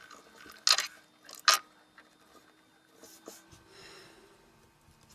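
Knife blade cutting into a coax cable's foil-wrapped inner insulation as the cable is rolled against it: two short, loud scrapes a little under a second apart, then fainter scraping and rustling as the cut piece is worked off the center conductor.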